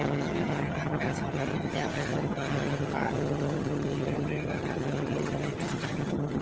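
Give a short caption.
Wind buffeting the microphone of a phone filming from a moving motorcycle, mixed with the steady running of the bike and its tyres on the road.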